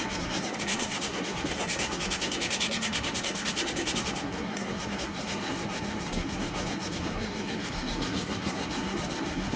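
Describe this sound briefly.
Sandpaper, 180 grit, rubbed quickly back and forth by hand over putty-filled seams on a plastic model hull, roughing off the excess putty.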